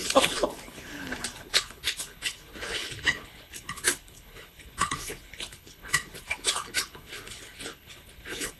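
Close-up eating sounds: wet smacking, sucking and chewing as meat is gnawed off a bone held in the hands, with irregular small clicks and crunches.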